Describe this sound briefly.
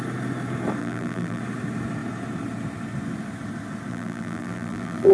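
School bus engine idling with a steady low rumble.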